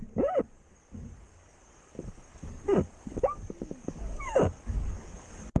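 Several short excited whoops and yells, their pitch swooping up and down, over the hiss of rushing river water as a jon boat runs a riffle; a sharp knock near the end.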